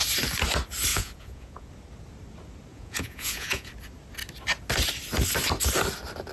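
Pages of a small glossy photo booklet being turned by hand: soft paper rustles in a few short sweeps, with quiet in between.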